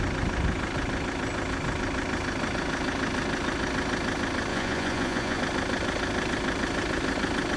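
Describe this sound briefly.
Railway level-crossing warning bell ringing steadily and rapidly while the barriers are down, signalling an approaching train.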